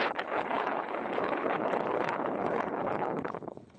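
Wind buffeting the microphone: a loud, even rushing noise that holds for about three seconds and dies away near the end.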